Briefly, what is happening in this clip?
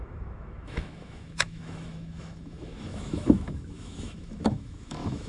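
Pedal-drive fishing kayak moving through a concrete culvert.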